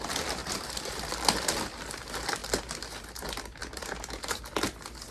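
Thick clear plastic wrap crinkling and rustling as it is pulled away from a rolled memory foam mattress and cut with scissors, with many short crackles throughout.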